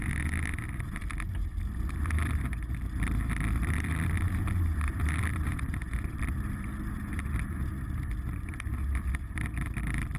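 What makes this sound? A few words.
UTV engine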